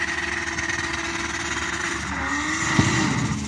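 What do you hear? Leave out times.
A drift car's engine revving up and down over and over while its rear tyres spin and squeal.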